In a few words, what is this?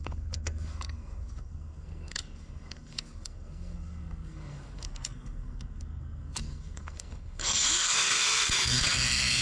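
angle grinder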